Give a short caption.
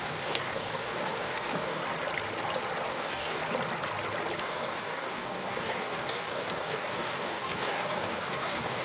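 Shallow, rocky stream flowing and trickling steadily over stones.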